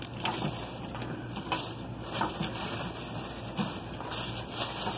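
Handling noise: a few short, scattered rustles and light clicks as toys are sorted through and picked up.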